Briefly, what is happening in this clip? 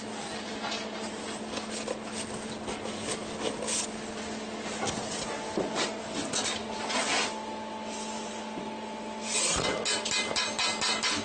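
Workshop with a steady low electrical hum and light clicks and clinks of steel being handled on a bench.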